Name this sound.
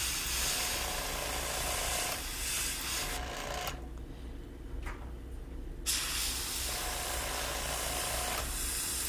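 airbrush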